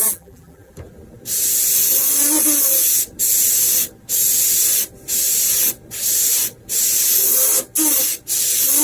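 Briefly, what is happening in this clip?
Airbrush spraying in a long series of short hissing bursts as the trigger is pressed and let go, about two dozen in all.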